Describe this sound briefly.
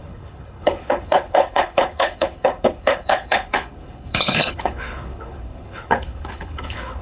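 Metal tools and parts clinking and knocking during hand work on a motorcycle.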